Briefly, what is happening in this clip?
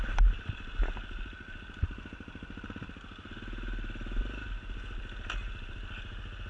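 Enduro motorcycle engine running as the bike is ridden over a rough dirt trail, its note swelling and easing with the throttle.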